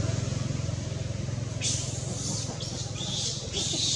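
Low rumble of a passing motor vehicle's engine, fading away; from about two seconds in, a series of short high chirps.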